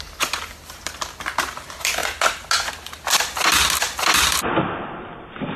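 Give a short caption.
A small cardboard retail box for a wireless mouse being handled and opened, with a quick run of taps and clicks.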